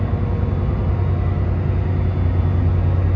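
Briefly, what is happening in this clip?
NJ Transit Bombardier ALP-45DP dual-mode locomotive standing at the platform, running with a steady loud low hum.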